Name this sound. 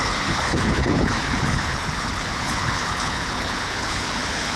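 wind noise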